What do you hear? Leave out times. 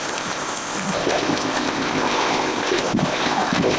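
Small brook running over rocks, a steady rush of water.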